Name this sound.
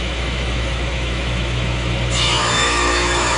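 table saw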